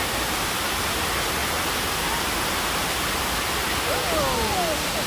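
Waterfall plunging into a pool: a steady, loud rush of falling water.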